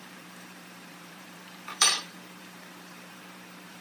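A metal spoon set down, giving a single sharp clink about halfway through, over a steady low hum of room noise.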